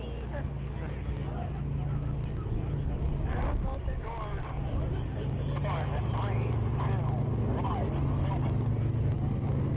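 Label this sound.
aircraft engine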